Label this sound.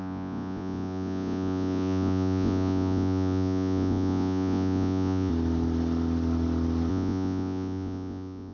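boat engine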